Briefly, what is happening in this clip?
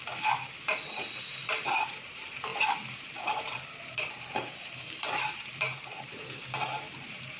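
A metal spoon stirring and scraping idli pieces through masala in a metal kadai, with repeated clinks and scrapes against the pan over a light frying sizzle.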